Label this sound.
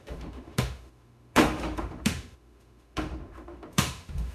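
basketball hoop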